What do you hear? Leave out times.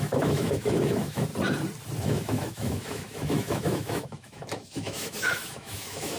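Hands and knees rubbing and scraping on the floor of a plastic kiddie pool, with a few short squeaks.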